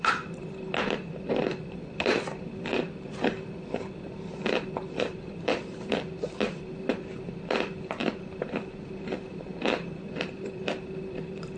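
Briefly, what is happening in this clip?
Close-up crunching of dry Vasilpolye 'Zefirka' chalk pieces being bitten and chewed in the mouth.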